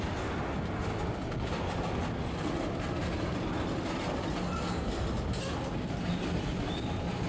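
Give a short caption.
Freight train cars (covered hoppers, tank cars, steel coil cars) rolling past close by: a steady rumble of steel wheels on rail with clicking over the rail joints.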